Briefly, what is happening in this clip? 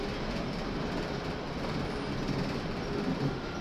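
London Underground 1992 Tube Stock train running between stations, heard from inside the car.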